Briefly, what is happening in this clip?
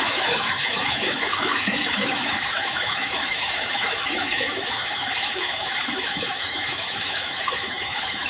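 Stream water rushing over a low rock ledge in a small cascade.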